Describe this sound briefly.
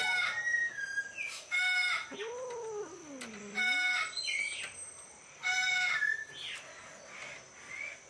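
Animal calls.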